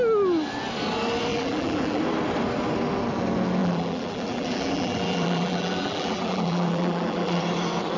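Electric dirt bike on the move, a Honda CRF450R converted to a QS138 v3 electric motor: at the start the motor whine drops sharply in pitch as the bike slows. After that, a lower, wavering motor whine under a steady rushing noise.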